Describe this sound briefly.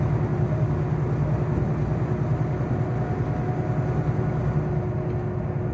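Steady drone inside a semi-truck's cab at highway speed: the diesel engine and the tyres on the road make a deep, even rumble with a faint steady hum above it.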